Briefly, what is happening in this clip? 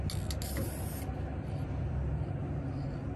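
Aerosol spray-paint can hissing as plastic trim pieces are sprayed black.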